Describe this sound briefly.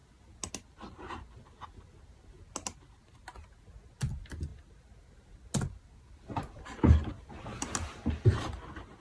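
Scattered, faint clicks of a computer mouse and keyboard.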